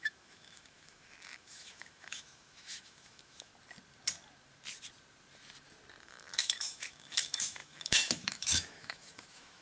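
Handheld ratchet plastic-pipe cutter clicking and scraping as its blade is worked down bit by bit through white plastic plumbing pipe while the pipe is turned. A run of louder clicks comes about six and a half to nine seconds in, and the cut pipe and plastic inserts are handled near the end.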